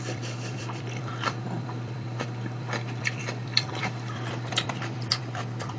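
Soft clicks and wet smacks of a person chewing food close to the microphone, over a steady low hum.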